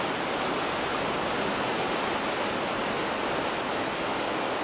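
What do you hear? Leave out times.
Steady, even rushing noise with no rise and fall and no distinct events.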